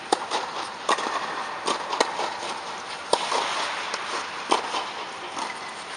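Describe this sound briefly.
Tennis balls being struck by rackets and bouncing during rallies across several indoor courts.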